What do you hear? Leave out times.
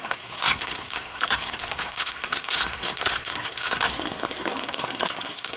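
Socket ratchet clicking and metal tool clatter as bolts are loosened and taken out of a small engine, in several separate stretches with short pauses between them.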